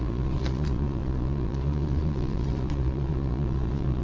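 Steady low background hum and rumble, with a couple of faint ticks and rustles as a leather motorcycle gauntlet glove is handled and strapped on.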